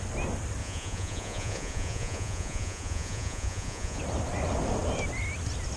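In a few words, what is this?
fishing reel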